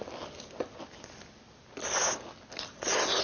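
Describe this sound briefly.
Close-miked biting and chewing of KFC egg tarts: the crisp, flaky pastry crust crunches and crackles. There are a few loud crunching bites and many smaller crackles of chewing between them.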